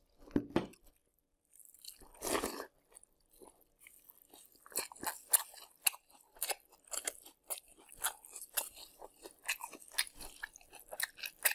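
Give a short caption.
Chewing a mouthful of Fruity Pebbles cereal in milk: wet crunching in quick, irregular clicks.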